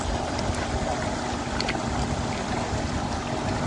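Steady rush of pond water with a low motor hum under it and a few scattered small clicks.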